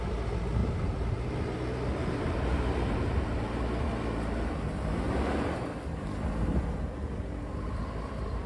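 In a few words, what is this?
engine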